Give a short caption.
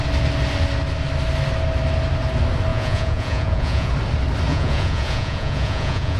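Vossloh G 1206 diesel-hydraulic locomotive running under way, heard from the cab: a steady low engine rumble with wheels clicking over rail joints and points.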